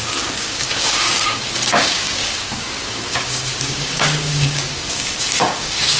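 Knife slicing and scraping through raw brisket fat: faint wet cutting sounds, with a few sharp taps of the blade against the cutting sheet, about two, four and a half and five and a half seconds in.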